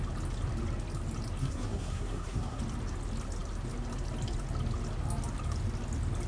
Avenue Duluth O, Montréal, QC, Canada - Santropol garden
Recorded with a H4n in stereo mode, take from the garden of the Santropol restaurant.
Drums from the Mont Royal.
Fountain in the garden.
Trafic.
People talking and passing by.
Dishes.